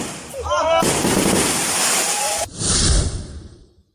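Rocket fireworks going off: a sharp bang about a second in, then a run of crackling pops that cuts off suddenly. After that comes a swelling whoosh that fades away.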